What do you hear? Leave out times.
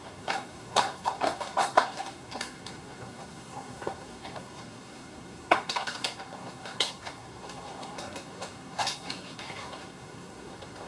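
Metal hand tools clicking and clinking in short runs as the bolts of a Prius engine's transmission damper are undone.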